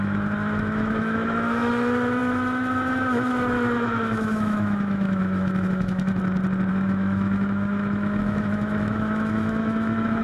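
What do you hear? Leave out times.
Suzuki GSX-R 1000 K2's inline-four engine heard from on board at track speed, its pitch rising and falling several times as the throttle opens and closes through the corners.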